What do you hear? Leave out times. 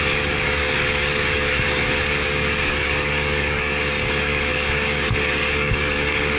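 Tiller-steered outboard motor driving an aluminium boat at a steady cruising speed, with water rushing past the hull and wake.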